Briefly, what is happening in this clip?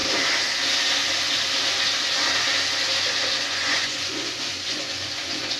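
Fish heads frying in hot oil in a steel kadhai: a steady sizzle that slowly fades.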